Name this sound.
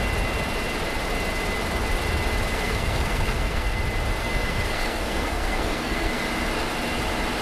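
farm machinery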